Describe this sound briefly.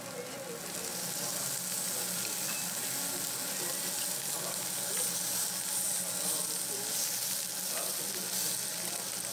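Lamb and vegetables sizzling on a hot domed cast-iron grill pan, a steady frying hiss.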